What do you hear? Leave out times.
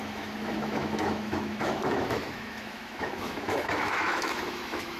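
Refuse lorry running with a steady hum, broken by several knocks and clatters.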